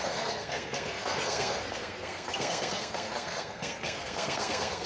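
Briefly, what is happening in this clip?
Container freight train rolling past on flat wagons.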